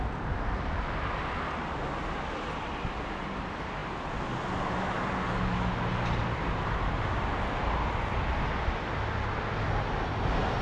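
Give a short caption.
Road traffic passing on a busy town road, heard from a moving bicycle: a steady whoosh of cars and tyres over a low rumble.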